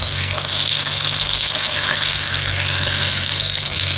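Australian bass fillets sizzling skin-side down in hot olive oil in a frying pan: a steady hiss scattered with small crackles and spits.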